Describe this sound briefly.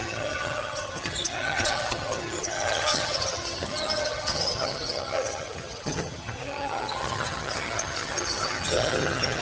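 Basketball game sound in an indoor arena: a ball bouncing on the hardwood court amid players' voices and shouts echoing in the hall.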